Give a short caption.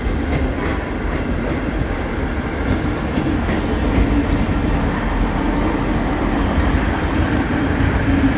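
Two-car Class 158 diesel multiple unit running past on the station tracks.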